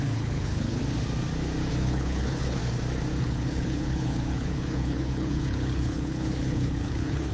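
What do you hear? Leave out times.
ATV (quad bike) engine running under way, loud and steady, its pitch shifting a little as the throttle changes.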